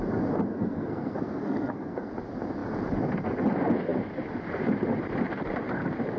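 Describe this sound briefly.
Loud, continuous rumbling rush of a speeding car on a dirt road, on an old 1930s film soundtrack.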